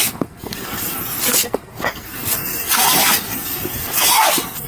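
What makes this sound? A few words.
spray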